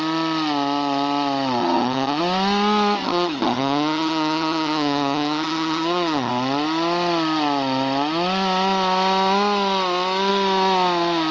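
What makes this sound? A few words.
chainsaw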